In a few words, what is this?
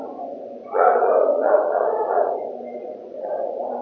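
dog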